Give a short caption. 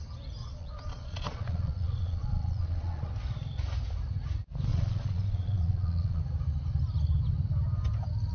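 Outdoor rural ambience: a steady low rumble with faint, scattered chirps and a few light clicks.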